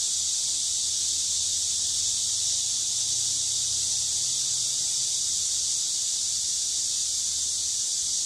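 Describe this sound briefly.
A chorus of cicadas buzzing, a continuous high shrill drone that holds steady without a break, with a faint low hum underneath.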